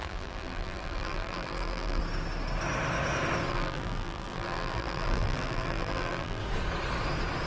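Four-cylinder diesel engine of a Mercedes-Benz city bus running steadily under way, heard from the driver's seat. A thin high whine comes and goes about three times, with a short hiss about three seconds in.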